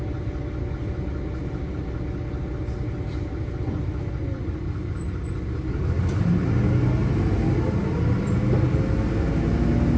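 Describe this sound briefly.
LiAZ-5292.21 city bus's diesel engine idling steadily, heard from inside the passenger cabin.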